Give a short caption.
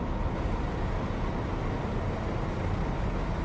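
Idling coach engines, a steady low drone under a constant hiss.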